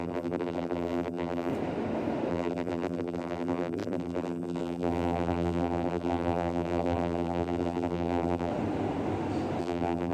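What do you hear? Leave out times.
New York City subway car on the L line running along the track, heard from inside the car: a steady, loud rumble of wheels on rails with a few faint clicks.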